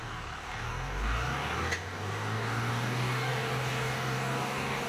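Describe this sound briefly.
Loaded Tata 1618 4x4 tipper truck's diesel engine revving up and dropping back again and again as the truck strains in mud.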